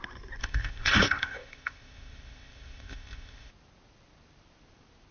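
Waterwolf underwater camera, heard through its own sealed housing, knocking and rustling as it is handled, then one loud splash about half a second in as it drops into the water. Only a few faint clicks follow.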